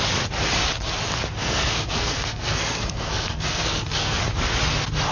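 Rhythmic swishing and brushing of snow as arms sweep through it to make a snow angel, pulsing about twice a second. It cuts off suddenly near the end, giving way to crowd noise.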